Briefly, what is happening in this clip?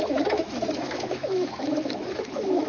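Many pigeons cooing together in a loft, a continuous overlapping chorus of low calls.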